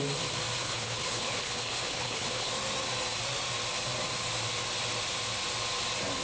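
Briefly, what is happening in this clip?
Small quadcopter drone hovering, its four electric rotors giving a steady buzzing whine.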